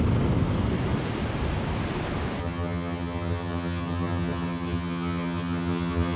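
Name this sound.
ocean waves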